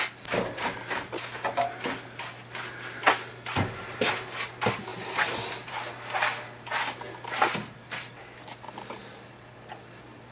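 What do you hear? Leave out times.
Rapid back-and-forth scraping and rubbing strokes on a concrete foundation wall, with the surface along the crack being cleaned for epoxy injection.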